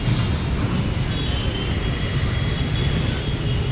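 Steady rumble of city road traffic, engines and tyres at a busy intersection, with a few short high-pitched tones now and then.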